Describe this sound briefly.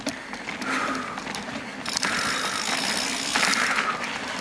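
Mountain bike running fast down a dirt forest trail: tyres on dirt and loose stones, with sharp rattles from the bike over roots and rocks.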